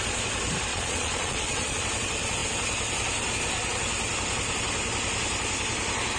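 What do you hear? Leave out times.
Large band sawmill running steadily while a palm trunk is sawn lengthwise.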